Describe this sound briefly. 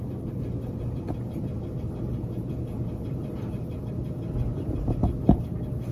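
A steady low hum.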